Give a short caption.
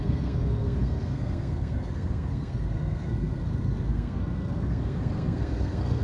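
Steady low rumble of a car driving through slow city traffic: engine and road noise.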